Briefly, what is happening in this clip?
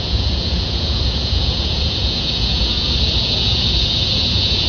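A chorus of cicadas buzzing.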